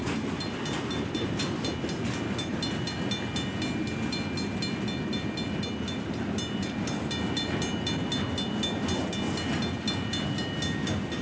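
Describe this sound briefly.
Freight train cars rolling past: a steady rumble with the clickety-clack of steel wheels over the rail joints.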